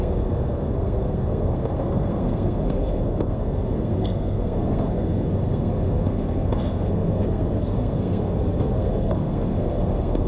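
A tennis rally: several faint, sharp knocks of racket strings hitting the ball, over a steady, loud low rumble that carries on throughout.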